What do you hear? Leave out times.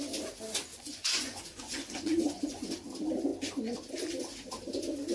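Several domestic pigeons cooing together in a steady, overlapping stream.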